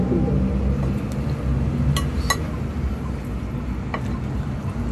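Salad being tossed with a fork and a silicone spatula in a ceramic bowl: a few light clinks of the utensil against the bowl, two close together past the middle and one more a bit later, over a steady low rumble.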